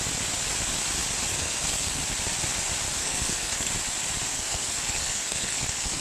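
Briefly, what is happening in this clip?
Long strings of Chinese firecrackers going off in a rapid, continuous crackle of small bangs.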